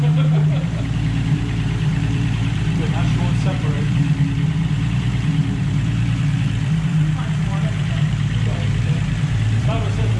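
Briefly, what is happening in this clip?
Turbocharged 24-valve VR6 engine in an Audi S4, freshly started.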